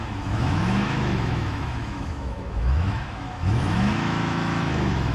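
Ford F450's 6.7-litre Power Stroke V8 turbo-diesel revved three times: a long rev that climbs and falls back, a quick blip, then another long rev.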